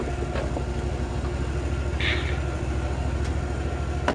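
Steady low engine hum of a vehicle moving slowly. A brief hiss comes about two seconds in, and a sharp click near the end.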